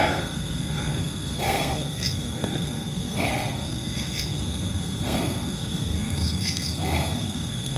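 Insects trilling steadily at a high pitch, with a soft rushing sound that swells about every second and a half.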